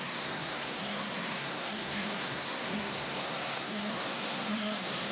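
Landscaped waterfall with water cascading over terraced rock steps into pools, a steady even rushing.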